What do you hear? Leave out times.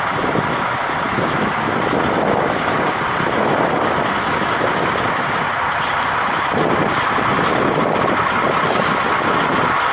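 Kenworth T800 semi tractor's Paccar MX six-cylinder diesel engine running as the truck drives slowly and turns.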